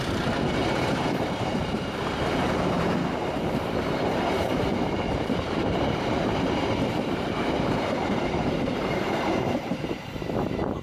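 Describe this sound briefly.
A diesel-electric KAI locomotive passes close.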